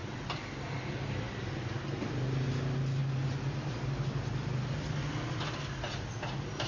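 Street traffic: a motor vehicle engine runs close by, swelling to loudest about two and a half seconds in and easing off again. Scattered light clicks sound over it.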